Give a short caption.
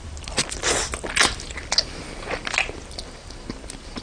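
A person biting and chewing soy-glazed fried chicken, with scattered short crunches of the coating.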